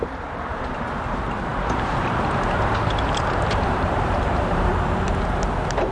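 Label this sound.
car blower fan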